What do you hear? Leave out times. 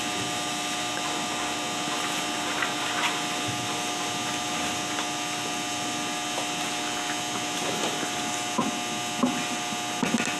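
Steady electrical mains hum, several faint even tones. A few sharp knocks break through late on.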